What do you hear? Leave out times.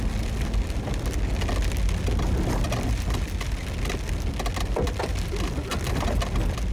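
Heavy rain pattering on a vehicle's roof and windshield, heard from inside the cab, over the low rumble of the vehicle driving a wet dirt road.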